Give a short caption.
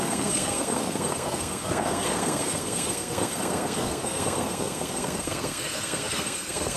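Aircraft carrier flight deck noise: aircraft engines running, with a thin steady high whine over a rushing, fluctuating din.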